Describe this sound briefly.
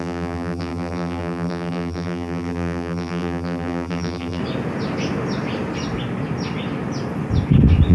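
Steady rushing noise of a 200-litre steel drum of water at the boil over a biomass stove.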